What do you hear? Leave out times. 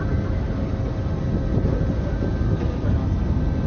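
Passenger boat's engine running steadily.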